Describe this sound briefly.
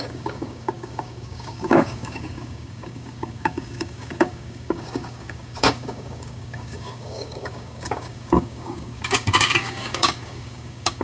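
Light handling noises from a circuit board being moved and turned over on a wooden table.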